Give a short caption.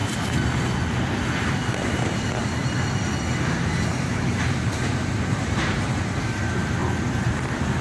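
Steady supermarket background noise: a constant rushing hum with a couple of faint steady tones in it, and a few soft knocks.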